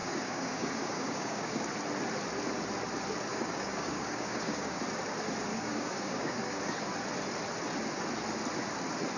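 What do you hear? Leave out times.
Steady, even rushing outdoor background noise with no distinct events; the marchers' footsteps do not stand out from it.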